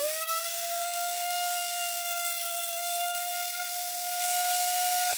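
Electric orbital sander spinning up to a steady high whine, used to finish-sand the wooden workbench top; the whine cuts off suddenly about four and a half seconds in.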